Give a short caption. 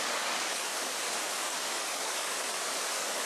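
Waterfall pouring into a rock pool.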